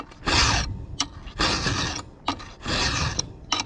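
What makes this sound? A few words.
chainsaw file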